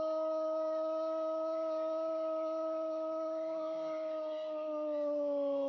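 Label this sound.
commentator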